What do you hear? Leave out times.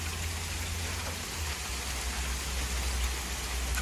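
Small hail mixed with rain falling steadily, pattering on a concrete patio as a soft even hiss of many tiny ticks.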